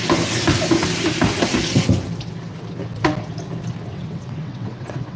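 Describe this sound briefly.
Tap water running onto a plastic colander in a stainless steel sink while hands scrub it, with small clicks of plastic.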